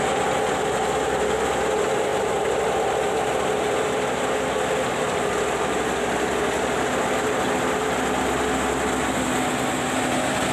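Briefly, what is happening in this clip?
Belt-driven wheat threshing machine running steadily: a loud, continuous mechanical drone from its spinning pulleys, belts and drum, with several steady hums underneath.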